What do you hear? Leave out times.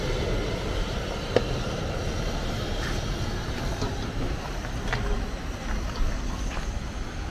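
Steady rain falling, a continuous hiss with a few sharp ticks scattered through it.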